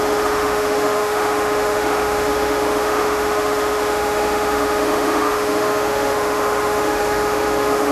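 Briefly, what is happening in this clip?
A machine running steadily with a humming drone made of several steady tones.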